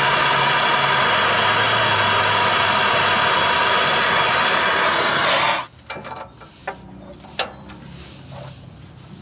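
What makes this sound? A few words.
gas torch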